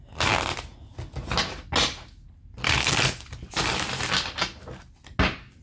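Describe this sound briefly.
A deck of tarot cards being shuffled by hand: a run of short, irregular papery rustling bursts and sharp card snaps, with brief pauses between.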